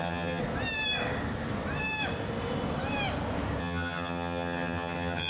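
Young kittens meowing about five times, short calls that rise and fall in pitch, with the last one near the end the longest: motherless kittens begging for milk.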